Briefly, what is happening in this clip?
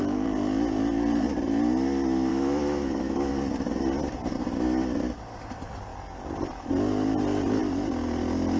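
300 cc dirt bike engine running at low revs, heard from the rider's helmet. Its pitch rises and falls repeatedly as the throttle is opened and closed.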